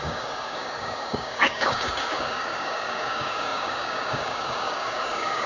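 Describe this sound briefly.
Black+Decker heat gun blowing steadily, heating a PVC repair patch on an inflatable boat's tube to set the adhesive.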